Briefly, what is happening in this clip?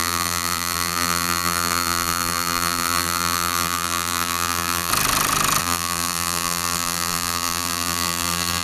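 Mamod toy steam engine running steadily at speed, a fast rattling beat over a steady hiss, as it drives a thin belt to a pulley.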